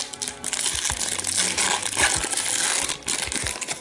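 Hockey card pack wrapper being torn open and crinkled by hand, a dense crackling that eases off about three seconds in, with a little more crinkling near the end.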